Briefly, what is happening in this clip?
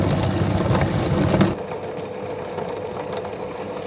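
Motor-driven meat grinder starting up as it is switched on and running steadily while mincing whole herring, a machine hum with one steady tone through it. The running sound steps louder and quieter in long stretches as the fish feeds through.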